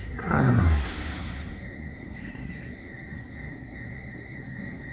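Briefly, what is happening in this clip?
Crickets trilling steadily.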